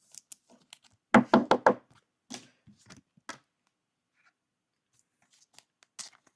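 Trading cards and a clear plastic card holder handled on a tabletop: a quick run of sharp knocks and clicks about a second in, then a few lighter scattered clicks and taps.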